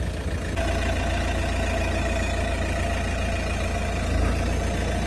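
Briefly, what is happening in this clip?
A car engine running steadily as the car's tyre rolls over plastic toys.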